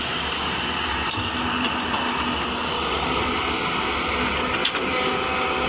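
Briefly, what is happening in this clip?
Diesel engines of several Caterpillar tracked excavators running steadily as they dig, with a few sharp knocks.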